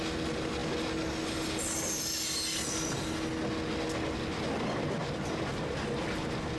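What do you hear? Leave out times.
JR West 117 series electric train running, heard from inside the car: a steady hum from its MT54 resistance-controlled traction motors over the rumble of the wheels on the track.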